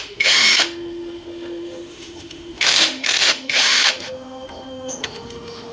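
Cordless driver spinning a socket on the engine side-cover bolts of a Yamaha Vega ZR motorcycle. It runs in two groups of three short bursts, the first at the start and the second about two and a half seconds in. The last burst of each group is longer and the motor pitch swings as it spins up and down.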